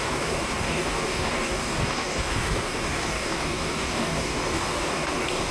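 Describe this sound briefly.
Steady whirring hum of a running fan motor.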